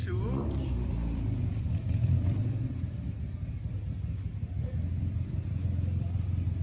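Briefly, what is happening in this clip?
Naturally aspirated four-cylinder engine of a Fiat Uno 1.6R, built with a Bravo 288 camshaft and FuelTech injection, idling loudly with several quick throttle blips.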